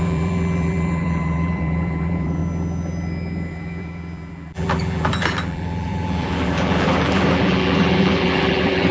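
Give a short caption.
A tractor-trailer's diesel engine idling steadily.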